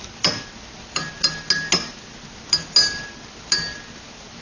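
A stirring rod clinking against the inside of a glass Erlenmeyer flask as a hot suspension is stirred: about eight irregular clinks, each with a brief glassy ring.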